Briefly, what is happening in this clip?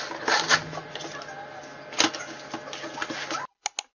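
Plastic wrap and paper crinkling as they are handled. After a short break, dry slices of herbal root and dried jujubes are dropped into an empty slow-cooker crock, with scattered light clicks and clatters. A steady low hum runs under the clicks.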